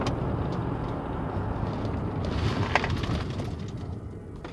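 2017 Ford Flex driving, heard from inside the cabin: steady road and tyre rumble with engine noise, a brief clatter about two and a half seconds in, dying down near the end. No brake squeal; the freshly replaced rear brakes sound okay.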